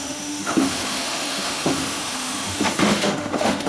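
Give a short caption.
A firewood processor (log saw-splitter) running: a steady machine hum under long stretches of loud cutting noise, with repeated knocks and clatter as logs are split and pieces fall.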